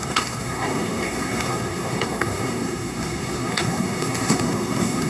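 A horse being ridden at the walk in a sand arena, faint, with four sharp clicks, two of them in quick succession.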